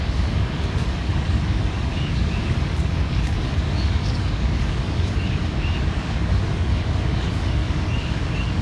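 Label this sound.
ambient noise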